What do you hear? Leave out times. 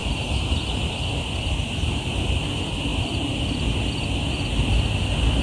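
A steady outdoor chorus of insects trilling without a break at dusk, faint, with a low uneven rumble underneath.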